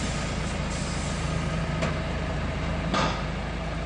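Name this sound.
truck engine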